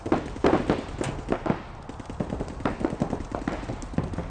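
Paintball markers firing during play: loud, irregular strings of sharp shots, several in quick succession at times, with short gaps between them.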